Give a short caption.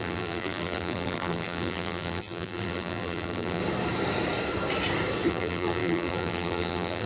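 Electric potter's wheel running steadily with a motor whine, while a trimming tool scrapes leather-hard clay from the turning piece.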